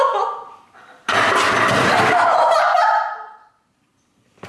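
Young women laughing hard: a laugh fading out at the start, then a loud, breathy burst of laughter about a second in that trails off, and then a sudden cut to dead silence.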